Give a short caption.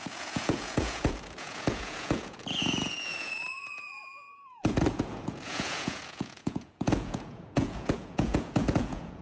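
Consumer aerial fireworks firing in rapid succession from the ground: a steady run of sharp launch thumps and overhead bangs with crackle.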